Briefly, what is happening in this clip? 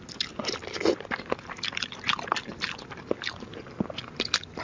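Close-up eating sounds: a person chewing food soaked in chili oil, with many short wet mouth clicks and smacks.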